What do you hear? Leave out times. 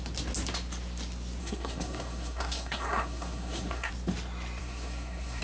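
Irregular light clicks and rustling of a chocolate Labrador puppy scrambling about and being handled, over a steady low hum.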